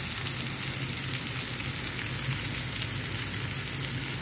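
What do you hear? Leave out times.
Salmon pieces and onion frying in oil in a skillet: a steady sizzling hiss with fine crackling throughout, the fish being fried crisp.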